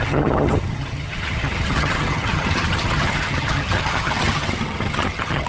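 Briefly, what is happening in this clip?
Wind buffeting a helmet-mounted camera's microphone during a fast ride down a dirt trail, mixed with many short knocks and rattles from the bike going over rough ground.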